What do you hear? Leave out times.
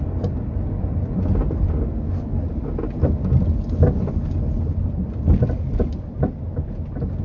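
Car driving slowly, heard from inside the cabin.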